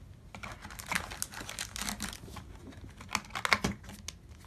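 Foil trading-card booster pack crinkling with small irregular crackles as it is handled and torn open.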